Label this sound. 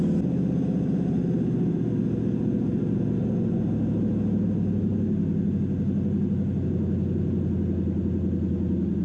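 car engine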